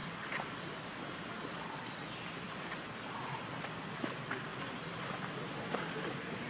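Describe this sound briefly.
A steady, high-pitched insect drone, with a few faint clicks scattered through it.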